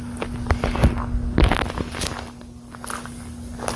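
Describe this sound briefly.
Steady low hum of an electrical substation's power transformers.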